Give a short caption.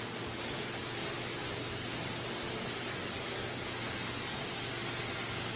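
CNC thermal cutting torch cutting through steel sheet.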